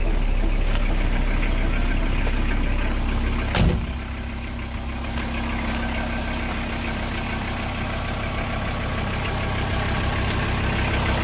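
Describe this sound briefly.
VW Transporter T4's 2.4-litre five-cylinder diesel idling steadily just after starting.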